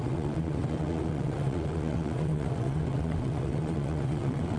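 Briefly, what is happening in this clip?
Inside the cabin of an ATR 72-500 taxiing on the ground: the twin turboprop engines and propellers hum steadily, a low even drone with several held tones.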